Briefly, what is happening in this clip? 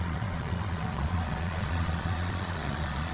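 Steady low rumble and hiss of traffic on a flooded street in a rainstorm.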